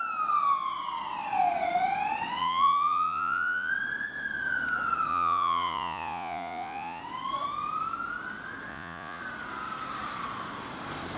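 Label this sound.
ambulance siren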